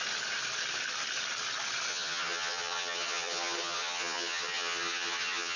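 Bath tap running steadily into a bathtub, an even rushing hiss of water.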